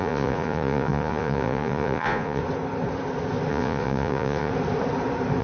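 Wooden spoon stirring garlic in oil in a nonstick wok, knocking against the pan twice: once right at the start and louder about two seconds in, over a steady low hum.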